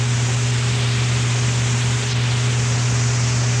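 Steady hiss with a constant low hum: the background noise of a B-52 bomber crew's in-flight cockpit recording, aircraft and recorder noise with no voices.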